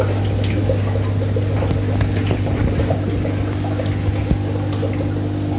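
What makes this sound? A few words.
aquarium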